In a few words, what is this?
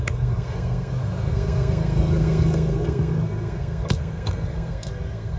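rumble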